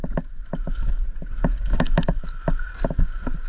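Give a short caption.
Irregular knocks, scrapes and jangling of tree-climbing gear on a Mexican fan palm trunk: climbing rope, harness hardware and the dry leaf bases of the trunk knocking together as the climber shifts position, over a steady background hum.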